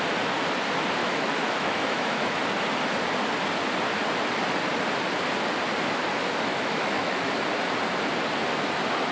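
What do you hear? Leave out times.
Water from an intermittent karst spring, in full flow, gushing from a rock cleft and cascading down a small rocky stream bed: a steady rushing.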